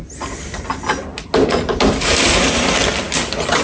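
Wooden stir stick stirring thick primer in a gallon paint can, faint scraping and small knocks of the stick against the can, growing to a steadier rasp after about a second and a half.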